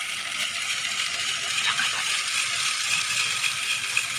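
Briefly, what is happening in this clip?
Motor-driven plastic gear train of a Lego Technic 42043 Mercedes-Benz Arocs running steadily, a whirring, clattering gear noise as the dump bed tips up, with a few sharper clicks.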